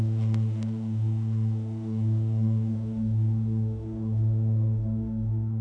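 Low, droning bass tone from a film score, with a stack of overtones, slowly swelling and ebbing; a deeper rumble joins it about halfway through, and it begins to fade right at the end.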